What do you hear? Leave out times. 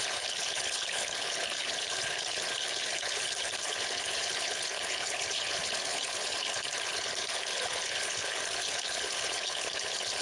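Water running steadily into a small pond: an even pouring and trickling hiss that does not change.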